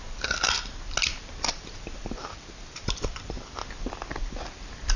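Close-miked chewing of a mouthful of fufu dipped in peanut soup: wet mouth clicks and lip smacks, several sharp ones in the first two seconds, then softer, steadier chewing.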